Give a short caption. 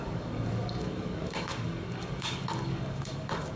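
Fingers picking at the plastic shrink wrap on a DVD case.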